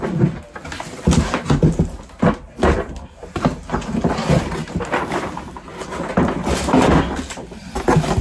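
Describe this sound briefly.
Cardboard shipping box being handled and unpacked: flaps rubbing and scraping, with irregular knocks as a boxed bead storage tray is lifted out and set down.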